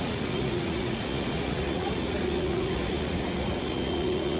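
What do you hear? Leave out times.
Heidelberg web offset printing press running in the press room: a steady mechanical din with a constant hum through it that drops out briefly now and then.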